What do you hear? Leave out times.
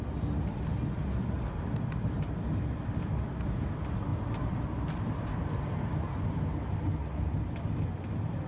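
Western Train heritage tram running along the promenade tracks, heard from inside its rear saloon car: a steady low rumble of wheels and running gear with scattered clicks.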